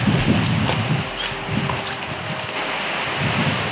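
Wind buffeting the microphone, with low, irregular thuds of a person's footsteps as he walks outdoors.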